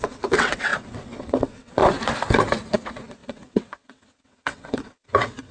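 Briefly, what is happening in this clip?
A cardboard box and a folded paper instruction leaflet being handled: irregular knocks, slides and rustles.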